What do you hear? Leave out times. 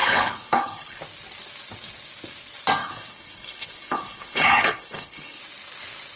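Cooking utensils stirring vegetables and scraping and knocking against metal pans.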